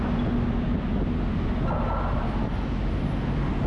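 Moving vehicle's engine and road noise, a steady dense low rumble, with an engine hum that fades about a second in.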